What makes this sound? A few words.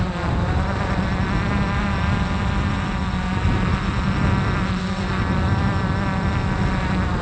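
quadcopter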